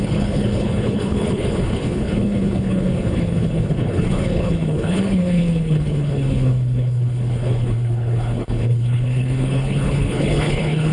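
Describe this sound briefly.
Lotus Exige S engine heard from inside the cabin while lapping a track. The engine note climbs slowly under acceleration and falls away more quickly several times, with abrupt steps at gear changes, over steady road and wind noise.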